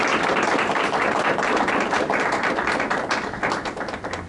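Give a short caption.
Audience applauding.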